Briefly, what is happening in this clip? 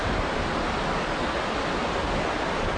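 Small surf waves washing steadily onto a sandy, rocky shoreline, a continuous rushing hiss.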